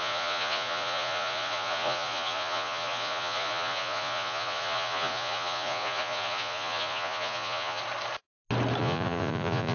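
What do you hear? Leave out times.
Seasoned oil and peas sizzling in a saucepan while a wooden spoon stirs them.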